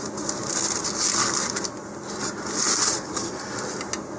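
Thin plastic model-rocket parachute crinkling and rustling as it is handled, in a few short bursts, with some light clicks.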